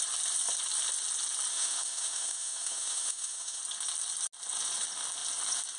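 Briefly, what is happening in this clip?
Chopped red onions sizzling in hot oil in a metal wok, stirred and scraped about with a wooden spatula.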